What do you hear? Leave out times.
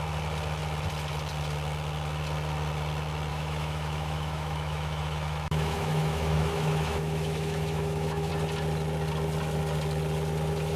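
Berti E-Trail remote-controlled tracked flail mulcher running with a steady engine drone. The pitch and tone shift suddenly a few times where the footage cuts between shots.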